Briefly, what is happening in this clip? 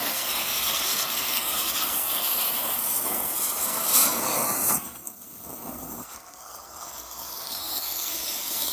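Colour smoke ball held in the hand.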